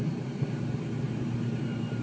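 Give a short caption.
Airliner cabin noise in flight: the steady low drone of the engines and airflow.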